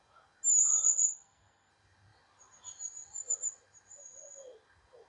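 High, thin trilling calls of a small bird in the bankside trees, four fluttering bursts about a second long each.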